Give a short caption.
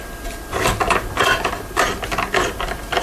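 Irregular light clicks and taps of a screwdriver turning the spring-loaded mounting screws of a tower CPU cooler.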